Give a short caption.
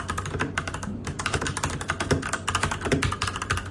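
Typing on a Royal Kludge RK87 mechanical keyboard: a steady run of key clacks.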